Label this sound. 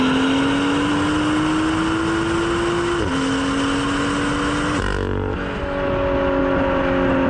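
car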